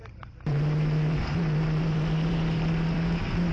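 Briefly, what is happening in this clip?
Kawasaki sport motorcycle's engine note falling steadily as it eases off.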